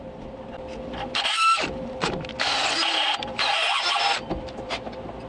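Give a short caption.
Cordless drill spinning a long carbide burr through a rusted-in broken stud in a tapered shock mount, grinding the metal out. The drill starts and stops several times, with a steady motor hum under the cutting.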